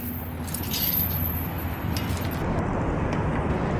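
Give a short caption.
Metal clinking and rattling from a bicycle and its cable lock being worked at and handled, with a few sharp clicks, over steady city traffic noise.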